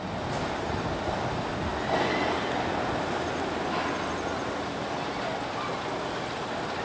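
Turbulent white water rushing steadily through the concrete channel of a river rapids ride, fading in just after the start.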